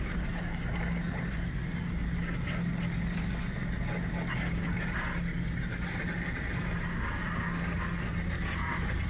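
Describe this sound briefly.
Water jet from a spray wand hissing and splashing steadily against the fins of a supermarket produce case's evaporator coil as the dirty coil is washed. A steady low hum runs underneath.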